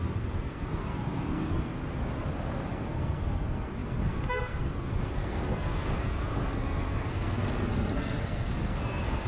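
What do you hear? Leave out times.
Busy city street traffic: vehicle engines running in a steady rumble.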